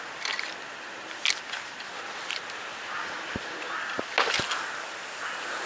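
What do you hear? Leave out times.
A few scattered light clicks and taps over a faint hiss.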